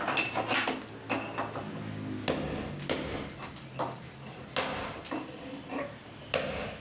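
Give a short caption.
Repeated hammer strikes chipping at the concrete around an old water pipe exposed in a wall.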